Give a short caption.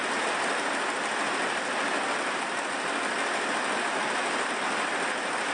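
Steady, loud rushing noise of running machinery, even throughout with no rhythm or change in pitch.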